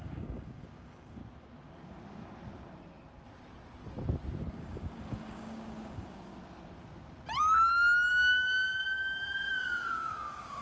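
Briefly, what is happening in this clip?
Passing street traffic for most of the time.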